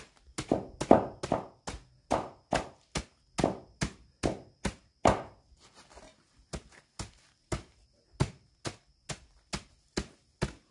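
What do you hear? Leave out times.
Knife chopping plant stalks.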